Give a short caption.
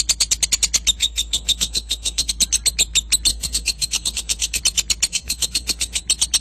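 Lovebird singing a long 'ngekek': a fast, even chattering trill of high-pitched notes that runs on without a break. A low steady hum sits underneath.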